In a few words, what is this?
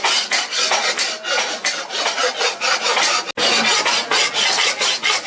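file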